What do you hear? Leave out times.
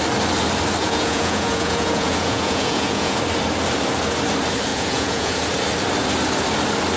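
Small tractor-drawn corn harvester working through standing corn: the tractor engine and the machine's picking rollers and stalk chopper running steadily, a dense mechanical din with a constant hum.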